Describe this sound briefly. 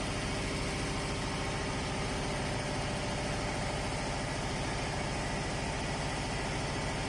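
Steady machinery noise of a PVC pipe extrusion line.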